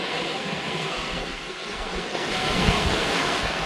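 A steady hush of wind and gentle surf that swells about three seconds in, with gusts buffeting the microphone.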